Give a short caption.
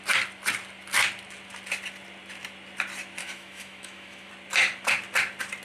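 Kitchen knife shredding cabbage on a plastic cutting board.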